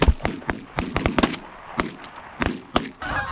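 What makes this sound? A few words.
shotgun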